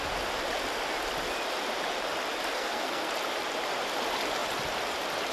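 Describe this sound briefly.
Steady rushing of river water flowing past.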